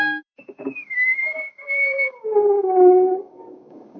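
Whistle-like tones on the soundtrack. A high tone dips and holds for about a second and a half, then a lower tone slides slowly downward and stops about three and a half seconds in.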